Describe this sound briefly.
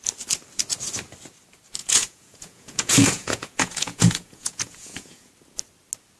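Plastic packaging rustling and crinkling as it is handled, in quick irregular bursts.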